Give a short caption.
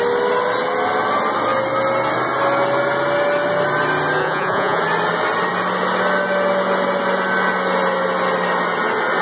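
M1 Abrams tank's AGT1500 gas turbine engine starting up: several whines rise in pitch together as the turbine spools up.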